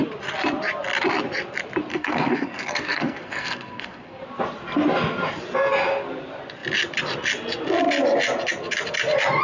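Small knife blade scraping along a slate pencil in a series of short scraping strokes, which come faster and closer together in the later part.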